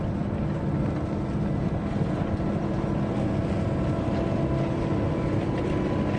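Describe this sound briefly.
Vervaet self-propelled sugar beet harvester running steadily as it lifts beet, its engine and lifting gear making a continuous drone.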